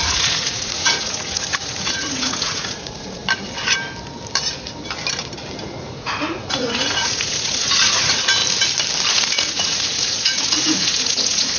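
A5 wagyu sirloin cubes and vegetables sizzling on a steel teppanyaki griddle, with metal spatulas clicking and scraping on the plate. The sizzle thins out in the middle, comes back loud, and stops abruptly near the end.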